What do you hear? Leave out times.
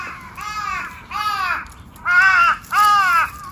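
A crow cawing in a long, evenly paced series of about ten calls that grow steadily louder, the last three the loudest.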